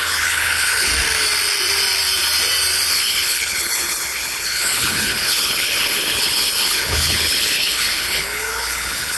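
Electric angle grinder running loud and steady on metal. Its motor pitch sags slowly under load and picks up again about eight and a half seconds in as the load eases.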